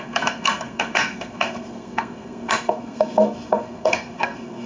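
Metal wrench clicking and clinking against the nut and truss-rod hardware inside an acoustic guitar's body. The sound is a run of irregular sharp clicks, several a second.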